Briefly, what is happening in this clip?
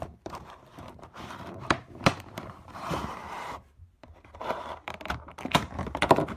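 Clear plastic packaging insert being handled and pried apart to free a vinyl figure: crinkling and crackling with many sharp clicks.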